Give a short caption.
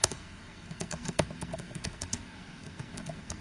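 Typing on a computer keyboard.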